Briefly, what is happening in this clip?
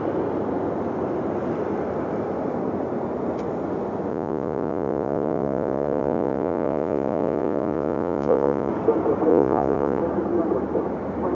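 Twin-engine jet airliner's engines running steadily at taxi power, an even continuous rumble.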